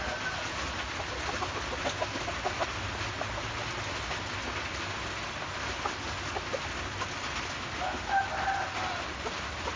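Chicken calls over a steady background hiss: one call trails off just at the start, and another, about a second long, comes about eight seconds in. Light scattered clicks run under it.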